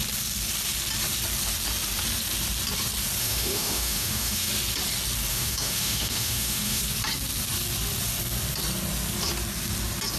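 Flowering chives and shrimp sizzling steadily in a hot steel wok as they are stir-fried. A metal spatula clinks sharply against the wok now and then.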